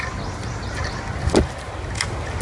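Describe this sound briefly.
Light clicks and knocks from a baitcasting rod and reel being handled close by.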